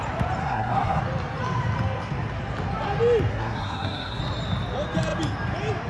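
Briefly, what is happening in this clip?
Basketball game sounds in a large echoing gym: a basketball bouncing on the hardwood court, sneakers squeaking, and indistinct shouts and chatter from players and spectators.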